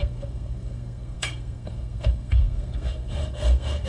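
Hand hacksaw with a fine 32-teeth-per-inch blade on a brass tube. A few sharp clicks as the blade is set in place, then about three seconds in it starts cutting the brass with short strokes in a steady rhythm.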